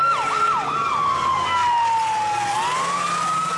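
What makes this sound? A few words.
siren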